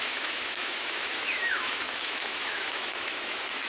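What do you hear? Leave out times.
Forest ambience.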